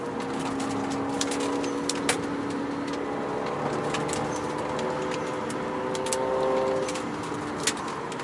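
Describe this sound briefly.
Renault Mégane RS 225's turbocharged 2.0-litre four-cylinder, fitted with a Milltek downpipe and cat-back exhaust, running at fairly steady, low revs.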